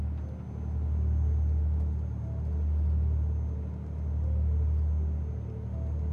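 Boat engine running steadily: a loud, low drone that swells and fades about every two seconds.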